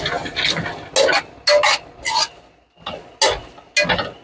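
Metal spoon scraping and stirring pieces of beef liver with spices around a steel pot, in short strokes about two a second with a brief pause near the middle.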